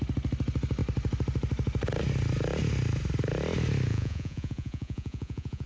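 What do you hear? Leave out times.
Honda Rebel 250's single-cylinder engine starting, breathing through an aftermarket OVER Racing silencer.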